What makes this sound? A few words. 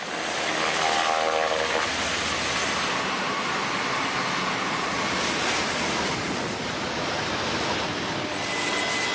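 engine noise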